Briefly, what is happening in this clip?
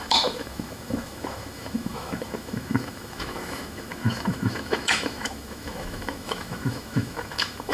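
A person chewing food close to the microphone, with soft irregular mouth sounds and a couple of sharp smacks or clicks.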